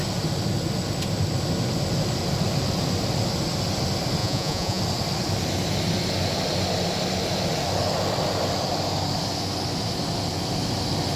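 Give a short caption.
Engine and propeller noise of a single-engine propeller plane heard inside the cabin, a steady drone on final approach.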